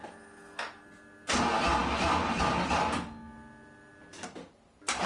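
BMW E46 engine turned over by its starter in two bursts of cranking, about two seconds each, with a pulsing rhythm and never catching. There is no spark at the plugs: the ECU is not firing the ignition.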